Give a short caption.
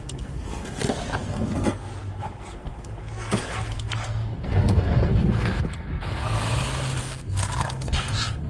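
Tools and parts being handled during hand work on the truck.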